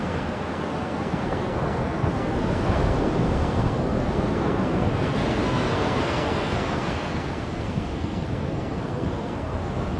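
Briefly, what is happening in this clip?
Ocean surf.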